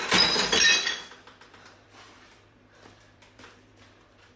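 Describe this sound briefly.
Hammer blows smashing out the glass face of a GE 26CT622 CRT television's picture tube, with broken glass clinking as shards fall.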